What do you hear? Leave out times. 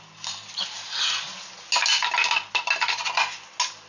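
Irregular clinks and scrapes of a utensil against a metal blender jug as thick fruit-and-onion puree is emptied out of it.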